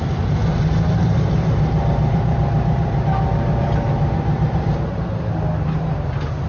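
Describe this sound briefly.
A railroad locomotive engine running steadily with a low rumble.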